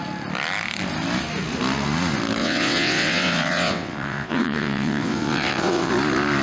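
Motocross bike engines revving hard, pitch climbing and dropping as the riders work the throttle over the jumps and corners. The sound breaks off abruptly a little under four and a half seconds in, then picks up again with another bike revving.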